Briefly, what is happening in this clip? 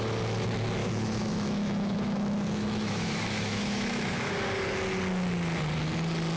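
A Pro Stock pulling tractor's diesel engine running hard at high revs under full load as it drags the weight sled.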